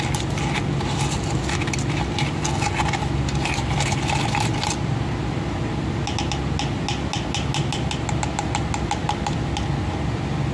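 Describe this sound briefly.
Plastic spoon stirring a thick paste in a clear plastic cup, ticking and scraping against the cup wall over a steady background hum.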